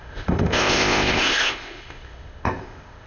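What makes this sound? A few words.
impact wrench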